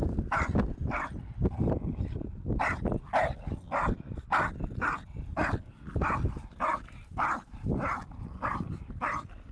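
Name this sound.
dog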